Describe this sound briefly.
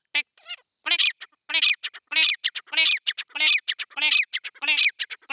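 Grey francolin calling. It gives three short clear whistled notes.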